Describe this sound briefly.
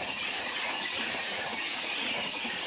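LHB passenger coaches of the Rajdhani Express passing close by at about 130 km/h: a loud, steady rush of wheels on rail with clatter.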